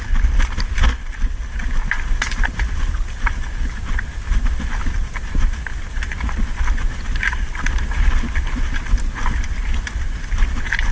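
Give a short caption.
Mountain bike riding down a rocky trail: wind rumbling on the microphone, with tyres crunching over loose stones and the bike rattling and knocking at every bump.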